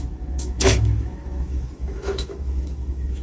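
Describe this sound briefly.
Low, steady hum of a shoe-stitching machine's motor while its bobbin is refilled.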